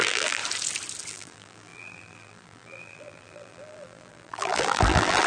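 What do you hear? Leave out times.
Beaver tail slaps on water.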